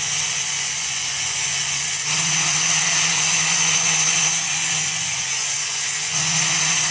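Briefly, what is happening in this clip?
Angle grinder rigged as a makeshift chop saw, running steadily with a cut-off wheel cutting through a thin metal spray can. Its whine sags in pitch several times as the wheel bites into the can and rises again as the load comes off.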